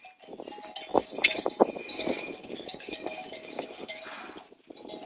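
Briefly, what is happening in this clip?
Bells on grazing cattle clanking irregularly, in ringing strokes that come and go.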